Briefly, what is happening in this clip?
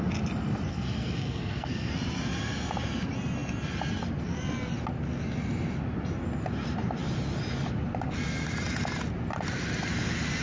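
Small electric motors and plastic gears of an RC Komatsu PC1250 toy excavator whirring and clicking as it works and drives on its tracks. The whirring comes in stretches, with scattered sharp clicks throughout.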